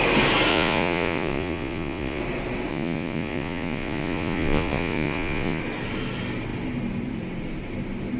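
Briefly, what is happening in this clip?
Inside a bus's cabin: the engine's low hum and road noise as it rolls slowly through a toll gate.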